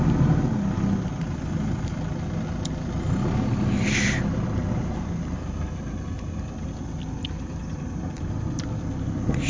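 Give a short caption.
JCB 3DX backhoe loader's diesel engine running, swelling in level several times as it takes load while the backhoe arm works soil.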